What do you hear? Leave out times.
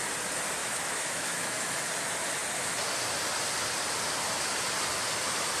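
Heavy tropical rain pouring down in a steady, even hiss.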